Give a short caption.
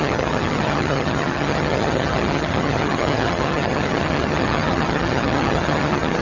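Steady, even background noise of a large factory hall, with a faint hum under it.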